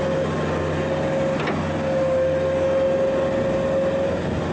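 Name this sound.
skid steer loader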